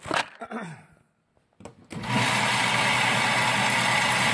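Electric motor of an indoor range's target retrieval carrier starting up about two seconds in and running with a steady hum as it draws the paper target back toward the firing line.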